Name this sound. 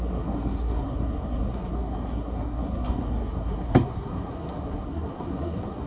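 hum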